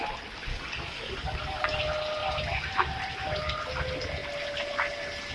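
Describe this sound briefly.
Steady heavy rain falling on a wet road and the surrounding trees, a constant hiss scattered with small drip and splash ticks.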